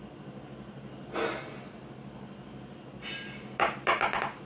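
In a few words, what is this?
tapping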